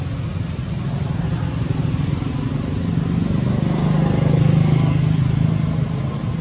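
Low, steady engine drone, swelling from about three and a half seconds in and easing off near the end, like a motor vehicle passing.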